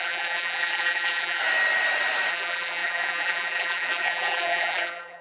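Handheld electric hot-air blower running steadily, a rush of air with a thin whine, blown over a wet white base coat to dry it. It winds down and stops about four and a half seconds in.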